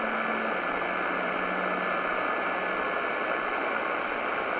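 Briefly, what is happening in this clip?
Steady shortwave static hiss from a Tecsun PL-600 receiver in SSB mode on 7077 kHz, the quiet gap between JT65 digital-mode transmissions.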